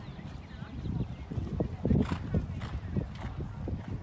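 A horse's hoofbeats cantering on the sand footing of an arena, a run of dull thuds with the heaviest about two seconds in.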